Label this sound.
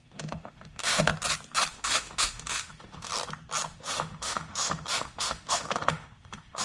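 ratchet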